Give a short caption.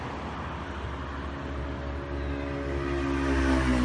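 A clustered honeybee swarm buzzing close to the microphone, a dense steady hum.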